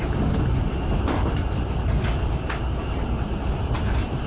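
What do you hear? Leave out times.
Mercedes-Benz Conecto LF city bus heard from inside.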